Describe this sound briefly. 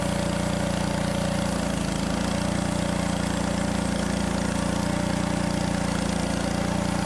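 Frontier OS23 portable band sawmill running, its small gasoline engine held at steady speed while the band blade cuts through a log.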